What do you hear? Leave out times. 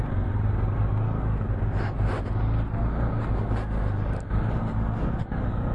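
Motorcycle engine running in gear on a rough off-road track.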